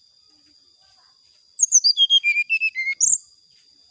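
Brown-chested jungle flycatcher singing one quick phrase, about two seconds in: a run of about a dozen clear notes stepping down in pitch, ending on a sharp rising note. A steady high thin tone runs underneath.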